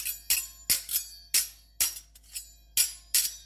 Sound effects > Objects / House appliances
WEAPSwrd-Samsung Galaxy Smartphone, CU Swords Fighting Nicholas Judy TDC
Phone-recording, knife